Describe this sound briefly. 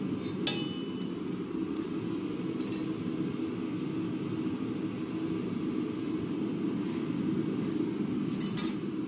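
Forged iron pieces clinking and knocking now and then as they are handled, over a steady low rumble.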